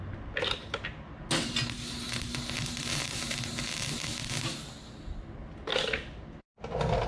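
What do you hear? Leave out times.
Welding arc crackling as the steel bumper pieces are tack-welded.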